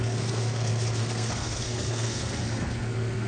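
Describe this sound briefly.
A few faint clicks.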